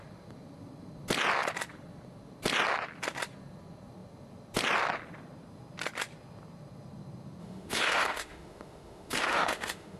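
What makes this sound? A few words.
rifle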